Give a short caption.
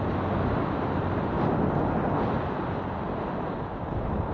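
Wind rushing over the microphone of a small motorcycle on the move, with its engine running underneath.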